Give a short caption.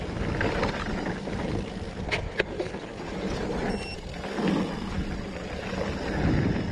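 Mountain bike riding fast down a dirt trail: tyres rumbling over the dirt and the bike rattling, with wind buffeting the action camera's microphone and a few sharp knocks along the way.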